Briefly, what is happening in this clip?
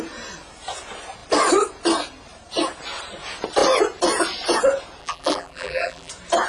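A person coughing hard, about a dozen harsh coughs in several fits with short pauses between them.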